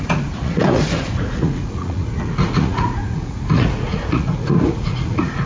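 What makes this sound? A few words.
bar clamps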